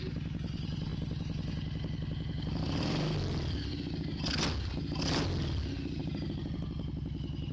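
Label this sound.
motorcycle engine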